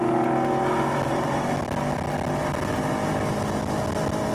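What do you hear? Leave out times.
Chevrolet Camaro SS 1LE's 6.2-litre V8 at full throttle in third gear, the engine note rising as it pulls toward redline.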